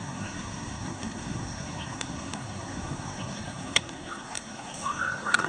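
Outdoor rural ambience: birds chirping and trilling faintly over a steady low rumble. There is a sharp click about three and a half seconds in and a few more clicks with a short whistled note near the end.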